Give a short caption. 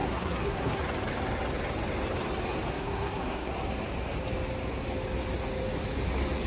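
Heavy diesel machinery running steadily: the engines of a waste material handler and a primary waste shredder, with a low hum and several steady tones.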